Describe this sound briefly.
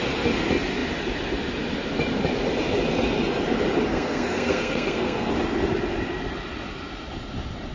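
Passenger coaches of a departing PKP Intercity train rolling past on the rails.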